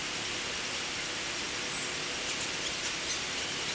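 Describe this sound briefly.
A few faint, high, thin chirps from small birds over a steady hiss.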